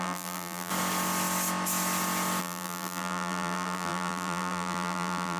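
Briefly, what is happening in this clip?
Gravity-feed air spray gun spraying PU wood polish.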